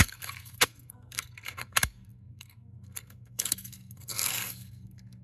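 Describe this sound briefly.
Small plastic model trucks and train cars cracking and snapping under platform shoes on concrete: a run of sharp cracks.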